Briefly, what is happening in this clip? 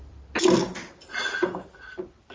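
Light clinks and knocks of kitchen items being handled.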